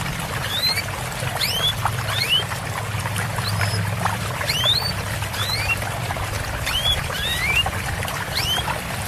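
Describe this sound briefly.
Small songbirds calling over steadily trickling water, mixed for training cage birds.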